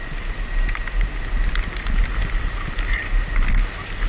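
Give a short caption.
A rider sliding over packed snow: a steady scraping hiss from the board, with a few sharp knocks.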